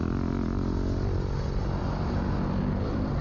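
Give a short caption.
Off-road motorcycle engines running and revving on a dirt track, rising and falling in pitch as the bikes accelerate and back off.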